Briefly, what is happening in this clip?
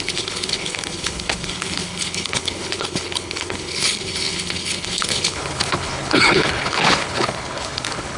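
Wood campfire crackling under a wire grill, with sharp pops scattered throughout.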